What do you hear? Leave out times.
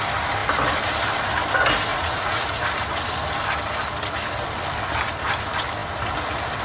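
Tomato and onion sauce with tomato paste and green chilies frying steadily in a nonstick pan while a wooden spoon stirs it.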